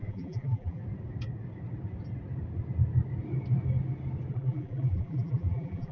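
Truck running on the road: a steady low engine and road rumble.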